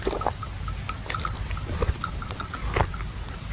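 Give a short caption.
Buffalo chewing its cud: irregular crunching chews.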